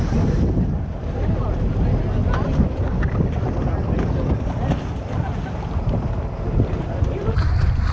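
Wind buffeting the microphone in a steady low rumble over the wash of sea water around a boat.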